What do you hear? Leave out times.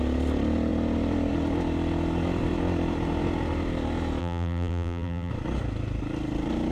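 Dirt bike engine running under way on a rough trail, its pitch rising and falling over and over as the throttle is worked on and off.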